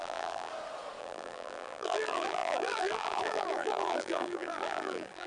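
A high school football team packed in a huddle, yelling together in a sudden loud burst of many voices about two seconds in that lasts about three seconds. Before the shout there is a steady murmur of a crowd.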